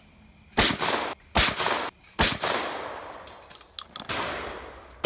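Shotgun shots at clay targets: two close together about a second in, a third about two and a half seconds in, and a fourth near the end, each followed by a long fading echo.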